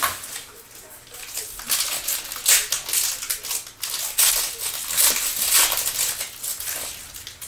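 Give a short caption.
A football card box being opened and a foil-wrapped card pack unwrapped by hand: a string of irregular rustles, crinkles, tears and light taps of cardboard and wrapper.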